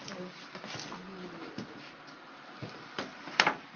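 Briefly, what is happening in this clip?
Irregular knocks and clicks of handling and work around wooden kitchen cabinets.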